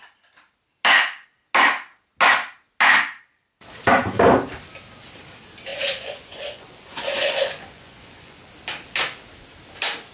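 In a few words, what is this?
wood striking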